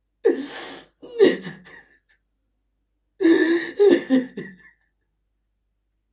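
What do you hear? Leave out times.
A man sobbing.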